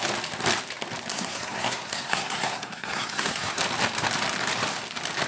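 Plastic zipper-lock bag holding chicken in a dry flour and breadcrumb coating, crinkling and rustling with irregular small crackles as it is kneaded and pressed by hand.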